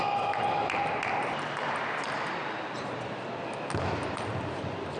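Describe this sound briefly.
Table tennis ball ticking in short sharp clicks as it is bounced on the table and struck.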